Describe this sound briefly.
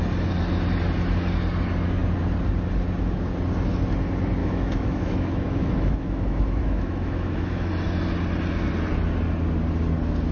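Car engine and road noise heard from inside a moving car.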